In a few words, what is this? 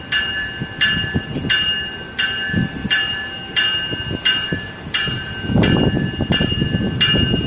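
train bell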